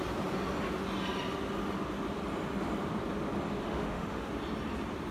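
81-540/541 'Nomernoy' metro train pulling out of the station: a steady running noise of wheels on rail and motors, with a low steady hum under it.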